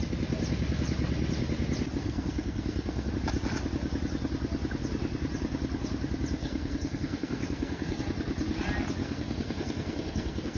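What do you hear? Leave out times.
Motorcycle engine running steadily while being ridden.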